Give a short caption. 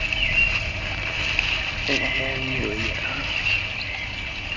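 Outdoor garden ambience: a steady, high-pitched chirring of insects throughout, over a low steady hum.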